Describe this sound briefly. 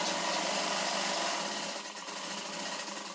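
Sewing machine running steadily, stitching a straight seam through layered trouser fabric.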